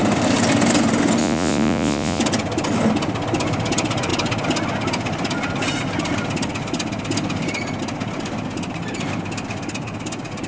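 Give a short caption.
Diesel engine of a heritage mainline diesel locomotive running as the locomotive passes beneath the bridge.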